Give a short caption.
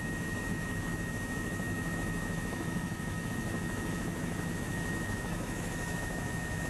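Tour helicopter in flight, heard from aboard with the doors off: a steady, loud rotor and engine noise with a thin, steady high whine over it.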